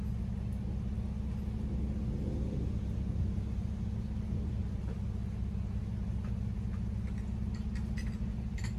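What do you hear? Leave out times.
Low, steady rumble of a thunderstorm.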